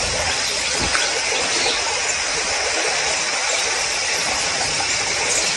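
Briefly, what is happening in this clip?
Creek water running steadily.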